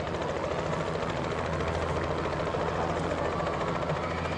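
Light two-bladed helicopter flying low toward the listener, its main rotor beating in a fast, even chop over the engine's low hum and getting slightly louder as it approaches.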